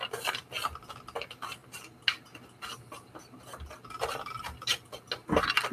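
Silicone spatula stirring and spreading cereal and nut party mix on a metal sheet pan: faint, scattered scrapes and clicks of the pieces shifting.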